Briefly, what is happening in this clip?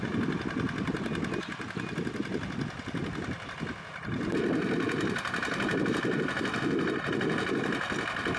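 Kubota RT120 walking tractor's single-cylinder diesel engine running with a rapid, steady beat while it pulls a plough through field soil.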